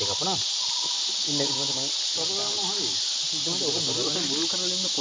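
Steady, loud high-pitched insect chorus, an unbroken hiss that holds the same level throughout, with low voices murmuring now and then underneath.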